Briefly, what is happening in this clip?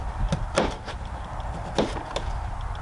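Knife cutting vegetables on a table: a handful of separate sharp knocks of the blade, irregularly spaced, over a low rumble that comes and goes.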